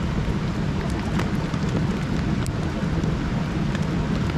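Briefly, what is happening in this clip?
Steady rain falling, with many scattered sharp ticks of drops.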